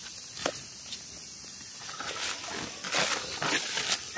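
Leaves rustling and crinkling in a few short bursts, starting about halfway through.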